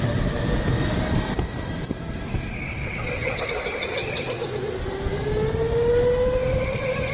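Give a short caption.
Electric go-kart motor whining as the kart laps.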